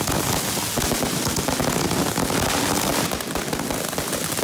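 Consumer fireworks going off at close range: a dense, continuous run of rapid crackling pops and bangs, louder from about a second in.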